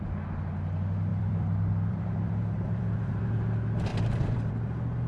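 Toyota 4.7-litre V8 with an MBRP 3-inch resonator-back exhaust, heard from inside the cab as the truck accelerates. The deep exhaust note gets louder about a second in and climbs slightly in pitch. A short hiss of wind or road noise comes about four seconds in.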